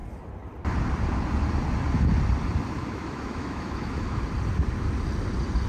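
Steady rushing of a shallow river over rapids, starting abruptly about half a second in, with low gusts of wind buffeting the microphone.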